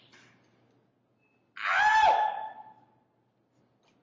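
A loud, high-pitched vocal cry lasting about a second, starting near the middle, its pitch dropping at the end.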